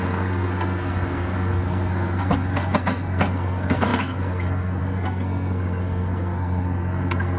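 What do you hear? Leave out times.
Bobcat compact track loader's diesel engine running steadily as it works a hydraulic post-hole auger into frozen ground.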